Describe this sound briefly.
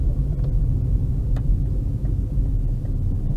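Car driving slowly at town speed, heard from inside the cabin.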